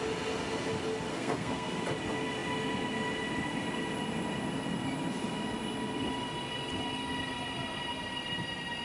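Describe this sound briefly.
A train running slowly over the rails.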